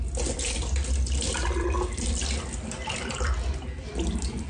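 Water running from a kitchen tap and splashing irregularly into a sink.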